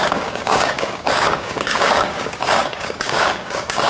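Chef'n VeggiChop pull-cord hand chopper being pulled again and again, its blades spinning through onions in the plastic bowl: a rapid series of short whirring, chopping strokes.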